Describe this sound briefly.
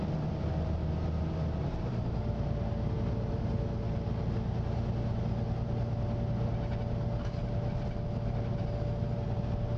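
Volvo B9TL bus under way with the whining hum of its engine cooling fan, known as the "hoover" sound, over the running noise.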